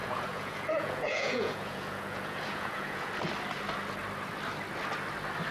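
Old camcorder soundtrack of outdoor sparring: a steady low hum under the background noise, two short sounds, the second one voice-like, about a second and a second in, and a faint knock near the middle.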